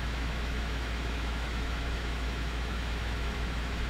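Steady low hiss with a faint constant low hum underneath: the room and microphone background of a voice-over recording, with no other event.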